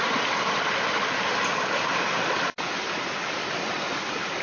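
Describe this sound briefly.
Running water of a shallow rocky stream, a steady rushing hiss. It comes in blocks of outdoor sound that change abruptly.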